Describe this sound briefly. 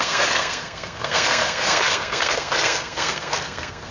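Fabric and mesh door panels of a Bunker Dome tent rustling and flapping in repeated irregular bursts as they are handled.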